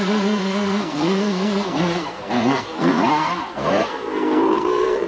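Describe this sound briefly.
Yamaha YZ250 two-stroke dirt bike engine revving hard up and down as the bike climbs a hill, its pitch rising and falling over and over.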